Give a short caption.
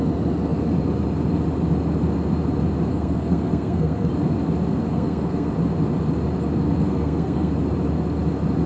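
Steady cabin noise of a jet airliner in flight, heard from a window seat: engine drone and rushing airflow.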